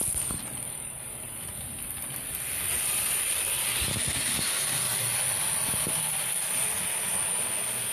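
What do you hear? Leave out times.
Model electric locomotive running on the track.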